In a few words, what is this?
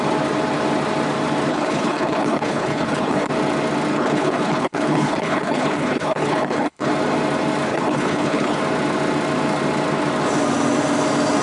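hydraulic machine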